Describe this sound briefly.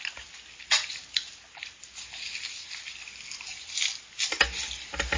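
Close-up eating of a hand-rolled nori sushi: faint biting and chewing with scattered short crisp crackles from the seaweed sheet.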